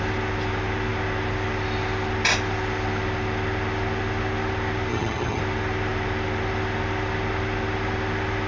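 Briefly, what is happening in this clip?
Steady background hum, a low drone with a few fixed tones like a fan or electrical equipment.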